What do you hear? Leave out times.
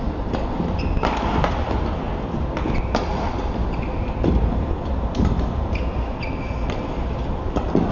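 Badminton rally.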